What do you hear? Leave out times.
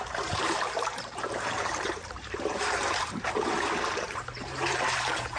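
Water trickling and splashing at a concrete spillway, mixed with close handling noise as a hooked bass is unhooked.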